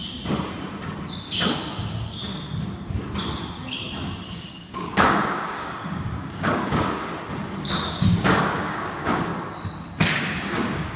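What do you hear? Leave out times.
Squash rally.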